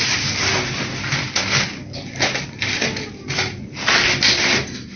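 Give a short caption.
Plastic packing wrap and a cloth rod cover rustling as a fishing rod is unwrapped and handled, in irregular bursts with a few sharper clicks.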